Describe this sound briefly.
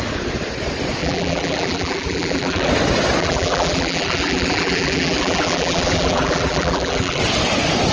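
Sea surf breaking and washing up a sandy beach.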